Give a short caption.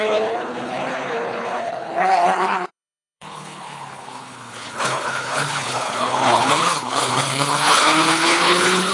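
Historic rally car engines revving hard under acceleration, the pitch climbing through each gear and dropping back at every change.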